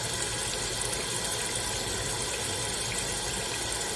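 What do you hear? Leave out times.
Kitchen faucet sprayer running steadily, its water stream pouring into the sink.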